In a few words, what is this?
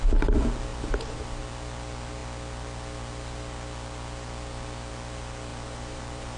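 knocks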